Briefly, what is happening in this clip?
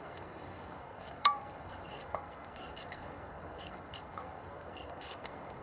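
Potato slices dropped into hot oil in a steel frying pan over a campfire.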